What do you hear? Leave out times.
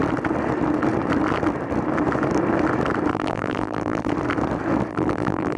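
A road bike being ridden, heard from a camera carried on the moving bike.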